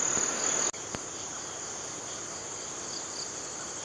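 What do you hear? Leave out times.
Forest insects shrilling in a steady high chorus, with a softer pulsing trill beneath, over the even rush of a flowing river.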